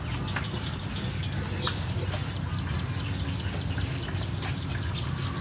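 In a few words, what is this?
birds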